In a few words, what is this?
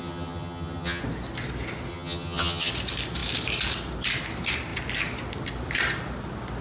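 match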